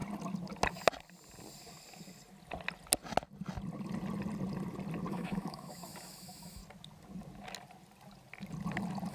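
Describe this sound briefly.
Scuba diver breathing through an open-circuit regulator underwater.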